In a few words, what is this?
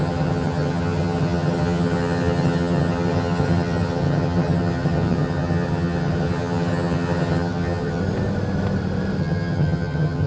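bus engine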